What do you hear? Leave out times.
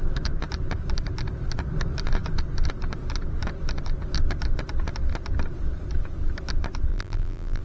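Bicycle being ridden.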